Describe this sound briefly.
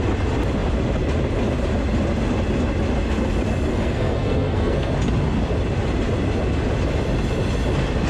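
Freight train rolling along, heard from a rider on board: a steady rumble of wheels and cars on the track.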